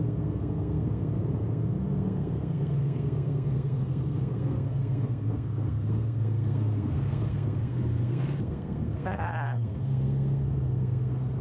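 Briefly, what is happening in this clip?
Jet ski engine running at cruising speed, its drone shifting up and down in pitch with the throttle, over rushing wind and water spray.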